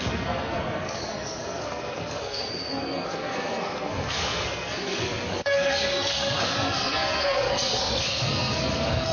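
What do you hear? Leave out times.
A basketball being dribbled and bouncing on a hardwood court during live play, with sneakers squeaking briefly and often and players calling out, all echoing in a sports hall.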